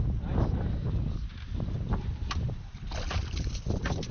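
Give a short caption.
Wind buffeting the microphone and water slapping against a small boat's hull, with brief faint voices.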